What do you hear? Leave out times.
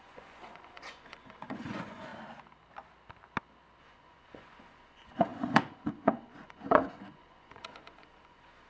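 Wooden drawers of a vintage apothecary cabinet sliding in and out, wood rubbing on wood.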